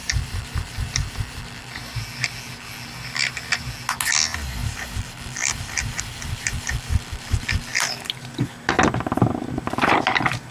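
Light rubbing and scattered small clicks of a tool worked against a colouring-book page, lifting off pastel pencil. There is a sharper click about nine seconds in, followed by a short scratchy rub.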